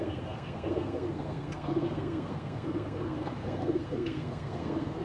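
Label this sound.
pigeon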